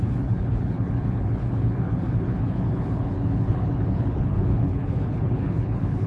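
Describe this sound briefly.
Steady low drone of road and engine noise inside a moving car's cabin at highway speed.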